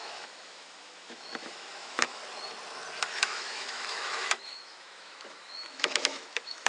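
Model Class 156 Sprinter unit running along the track: its small electric motor whirs steadily and the wheels give several sharp clicks, with a cluster of clicks past the middle.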